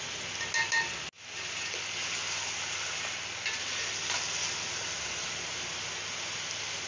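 Chicken pieces frying in ghee in a large metal pot: a steady sizzle, with a spatula stirring and clicking against the pot as dry spices are mixed in. About half a second in come two sharp metallic clinks, followed by a brief break in the sound.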